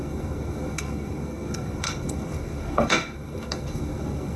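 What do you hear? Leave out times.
Light clicks and taps of flat black plastic boat-stand pieces being handled and slotted together.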